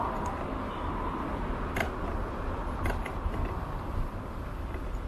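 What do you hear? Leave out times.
Steady road noise while riding along a street: wind rumbling on the microphone and a hiss of tyres and traffic, with scattered light clicks and rattles.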